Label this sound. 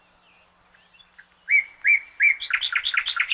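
bird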